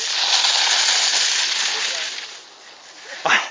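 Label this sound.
mountainboard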